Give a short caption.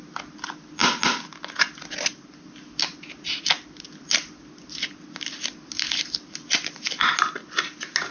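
Hands squeezing and kneading sticky slime mixed with small beads, giving irregular wet clicks, crackles and pops, with a few louder pops now and then. A faint steady hum runs underneath.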